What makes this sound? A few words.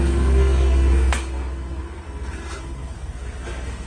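dishes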